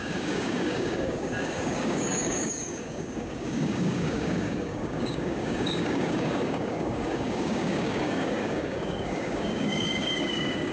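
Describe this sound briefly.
A GO Transit bi-level commuter train rolls past slowly as it brakes into a station: a steady rumble of wheels on rail, with drawn-out high squeals from the wheels and brakes.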